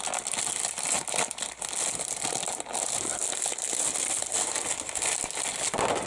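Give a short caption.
Clear plastic bag crinkling and rustling as hands handle it and open it to get at the grey plastic model-kit sprues inside.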